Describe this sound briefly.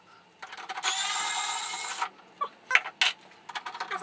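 Screwdriver backing Torx 25 screws out of a motorcycle's plastic fairing panel, played back fast-forwarded, so the work comes through as about six short, high-pitched buzzing bursts with quick clicks between them.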